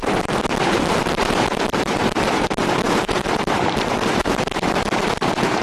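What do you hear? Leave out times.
Fireworks finale firing a dense, continuous barrage of rapid shots and crackle.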